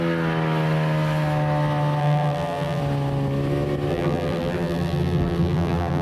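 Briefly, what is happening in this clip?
Yamaha 25 horsepower outboard motor running at speed under load, steady with its pitch dipping slightly a few times.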